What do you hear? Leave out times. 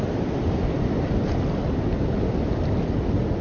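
Ocean surf breaking on rocks and washing up a sandy beach: a continuous low roar.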